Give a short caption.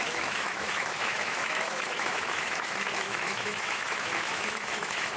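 Audience applauding, steady dense clapping throughout, with a few voices calling out among it.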